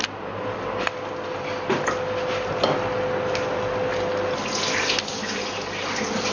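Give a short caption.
Kitchen tap running into a stainless steel sink, a steady rush of water, with a few clicks and knocks.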